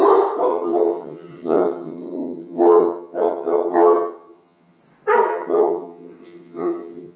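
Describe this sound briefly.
Pet dogs barking loudly and repeatedly, in quick clusters of barks with short pauses between them, as they alert at something outside.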